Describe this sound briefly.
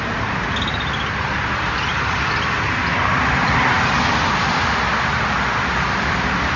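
Outdoor background noise: a steady rushing hiss.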